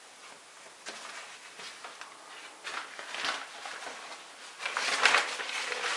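Irregular rustling and scuffing from a person moving about and handling things. It is faint at first and gets louder about four and a half seconds in.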